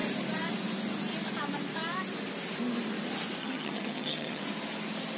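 Steady street traffic noise, motorbikes and cars running past, with a constant low engine hum and faint voices in snatches.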